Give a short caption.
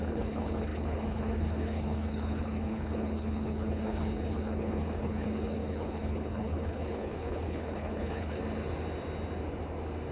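Jet airliner engines heard from a distance as a steady rushing noise.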